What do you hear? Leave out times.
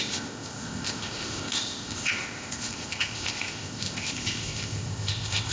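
Small metal clicks, taps and scrapes of pliers working a pin at the brake arm of a motorcycle drum-brake hub.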